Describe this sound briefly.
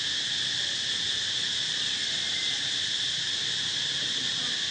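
A steady insect chorus: a continuous, unbroken high-pitched shrilling with a fainter lower band beneath it.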